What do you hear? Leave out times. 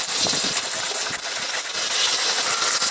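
Aerosol can of heat-resistant engine enamel spray paint.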